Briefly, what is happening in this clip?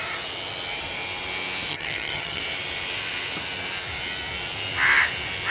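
A crow cawing.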